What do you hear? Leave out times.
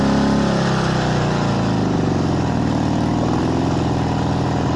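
Dnepr MT-11 sidecar motorcycle's flat-twin (boxer) engine running under way, heard from the sidecar.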